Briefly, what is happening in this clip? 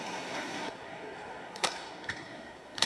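Badminton rackets striking a shuttlecock: a few sharp, short cracks.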